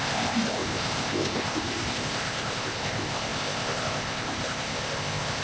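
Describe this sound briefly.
Fountains of Peterhof's Grand Cascade, including the Samson fountain's tall jet, rushing and splashing in a steady wash of falling water, with a faint murmur of crowd voices underneath.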